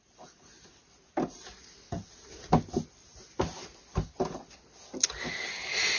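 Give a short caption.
Quilt fabric and binding being handled on a sewing machine bed: scattered soft rustles and light taps.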